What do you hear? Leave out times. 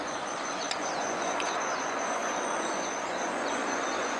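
An insect's steady, high, finely pulsed trill over a faint outdoor hiss.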